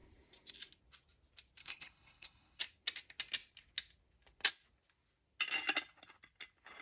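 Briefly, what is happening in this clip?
Steel crankshaft installer tool being threaded by hand onto the PTO end of a chainsaw crankshaft. A few sharp metal clicks.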